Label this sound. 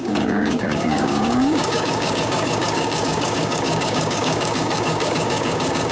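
sewing machine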